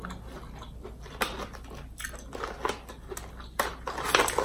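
Close-up chewing of seafood-boil food, a run of small wet clicks and crunches. About four seconds in, a denser cluster of crackles as fingers pick up crawfish from the foil pan.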